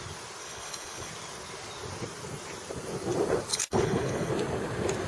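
Wind buffeting the camcorder microphone as a low, rough rumble that grows louder about two and a half seconds in, broken by a split-second dropout just after three and a half seconds in where the video is cut.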